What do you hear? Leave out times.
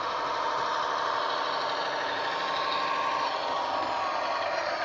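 Class 150 diesel multiple unit engine sound played by an SWD DCC sound decoder through a 27mm bass-enhanced speaker in a Bachmann OO-gauge model, running steadily.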